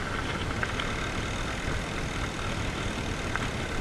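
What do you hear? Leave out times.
Fat bike rolling along a dirt trail: steady tyre noise and low rumble.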